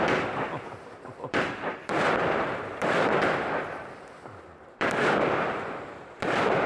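Fireworks bursting overhead in quick succession: about six sharp bangs at uneven intervals, each trailing off over a second or so as the red and white stars spread.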